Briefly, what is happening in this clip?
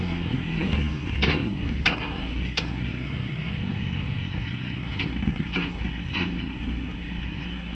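Komatsu WA30-6 compact wheel loader's diesel engine idling steadily.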